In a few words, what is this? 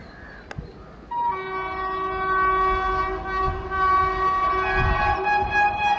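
train horn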